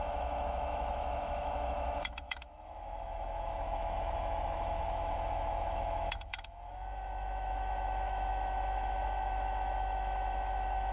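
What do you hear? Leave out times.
Underwater scooter (diver propulsion vehicle) motor running with a steady whine, heard underwater.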